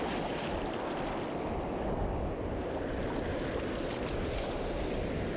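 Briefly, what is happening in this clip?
Ocean surf breaking and washing through shallow water close around the microphone, a steady rushing wash, with wind buffeting the microphone.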